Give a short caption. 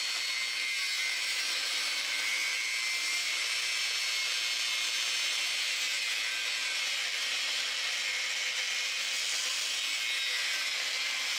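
Angle grinder with an abrasive disc cutting through and grinding steel rectangular tubing: a steady high whine and hiss of the disc on metal.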